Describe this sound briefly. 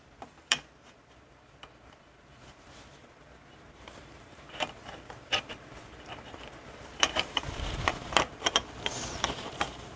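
Scattered light clicks and taps of metal engine parts being handled as a Harley Knucklehead piston is lined up on its connecting rod and its wrist pin worked into place by hand.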